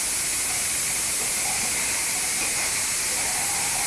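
Mashed paneer frying in ghee in a kadhai: a loud, steady sizzling hiss.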